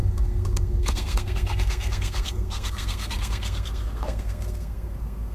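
A few computer keyboard clicks at the start, then a manual toothbrush scrubbing teeth in quick back-and-forth strokes from about half a second in, over a low steady hum.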